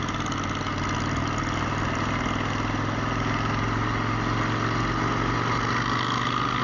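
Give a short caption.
Motorcycle engine running under way, its pitch dropping away and picking up again several times.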